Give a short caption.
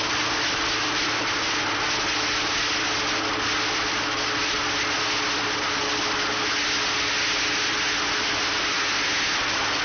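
Onboard sound of a Locost kit racing car at speed: a steady rush of wind over the action camera's microphone, with the engine's note running underneath at fairly constant revs.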